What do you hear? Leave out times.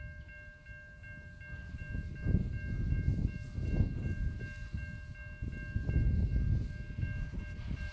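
Victorian Railways R class steam locomotive R707 working a passenger train past, a heavy low rumble throughout.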